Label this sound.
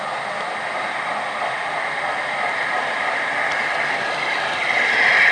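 model train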